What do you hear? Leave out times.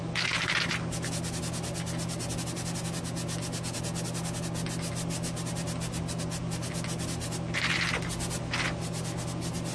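Aerosol can of Plasti Dip rubber coating spraying a light tack coat in short hissing bursts, about seven spread across the span.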